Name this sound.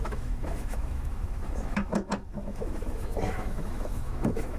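hand tools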